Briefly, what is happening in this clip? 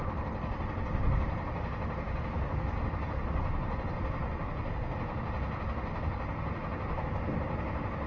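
Inside a JR Hokkaido 721-series 4000 subseries electric train car (Toshiba GTO inverter) running between stations: steady rumble of wheels on rail and running gear.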